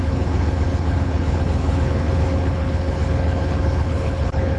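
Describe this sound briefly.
Amtrak Amfleet II passenger coaches rolling past at close range: a steady, loud rumble of wheels on rail with a deep drone and a few steady higher tones.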